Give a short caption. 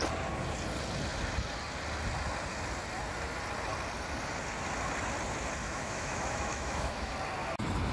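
Road traffic at a busy junction.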